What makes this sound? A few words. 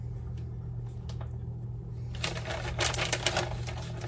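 plastic bag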